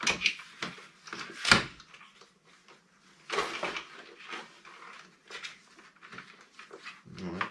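Clicks, knocks and scuffing of hard plastic parts as batteries are pushed and fitted into the battery compartment of a Losi Super Baja Rey 2.0 RC truck, with one sharp knock about one and a half seconds in.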